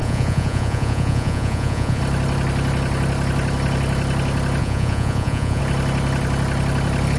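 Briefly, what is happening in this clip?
LS MT225S compact tractor's diesel engine running steadily while the front loader raises a heavy pallet of concrete bags near its lift limit.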